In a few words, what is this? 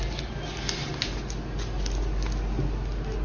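packing tape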